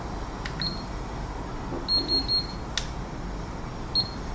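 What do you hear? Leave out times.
Firefly 8S action camera beeping.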